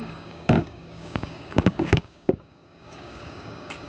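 Handling noise: a few short knocks and taps as the phone and a plastic slime tub are moved about.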